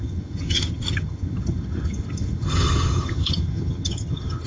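Close-up chewing of a fast-food chicken nugget, with faint rustles and one sharp click about three and a half seconds in.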